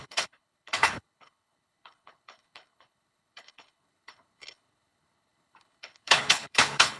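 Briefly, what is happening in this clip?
A block of wood struck against the joints of a hardwood sofa frame to knock them together.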